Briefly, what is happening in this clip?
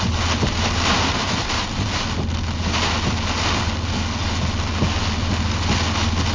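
Heavy rain hitting the windshield and roof, heard from inside the car's cabin, over the vehicle's steady low drone as it drives on the flooded road.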